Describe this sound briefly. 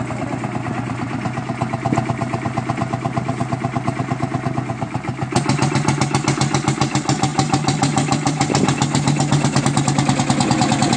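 1952 Field Marshall Series 3A tractor's single-cylinder two-stroke diesel engine running under load, pulling a ground-drive reaper binder, with a rapid, even exhaust beat.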